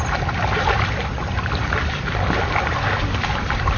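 Shallow stream water sloshing and lightly splashing around wading legs and hands, with a few faint splashes scattered through, over a steady low rumble.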